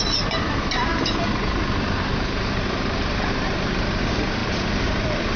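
Steady low rumble of street traffic, with a few sharp clinks about half a second in.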